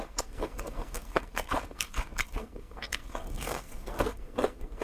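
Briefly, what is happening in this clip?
Chewing a crispy breadcrumb-coated fried chicken cutlet: a steady crackle of crunching.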